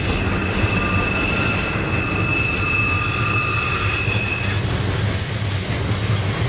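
Double-stack container well cars of a BNSF intermodal train rolling past on a curve: a steady rumble of wheels on rail, with a high wheel squeal of several tones that stops about four and a half seconds in.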